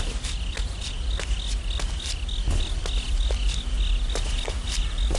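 Crickets chirping steadily in a night-time ambience, with scattered sharp clicks or taps a few times a second over a low rumble.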